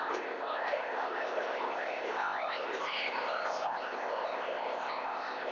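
A street crowd talking over one another: many voices at once, with no single speaker standing out, at a steady level.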